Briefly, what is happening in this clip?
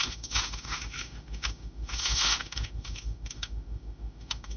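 Paper food wrapper crinkling and rustling in short, irregular bursts as it is handled.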